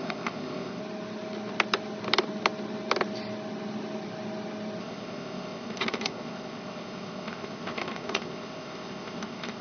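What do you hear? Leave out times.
A steady hum in the background.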